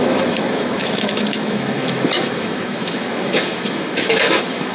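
Eating a crispy fried cracker close to the microphone: a handful of sharp crunches as it is bitten and chewed, the loudest cluster near the end, over a steady hum of street traffic.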